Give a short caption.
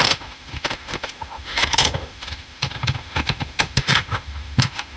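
Handling and assembling 3D-printed plastic parts.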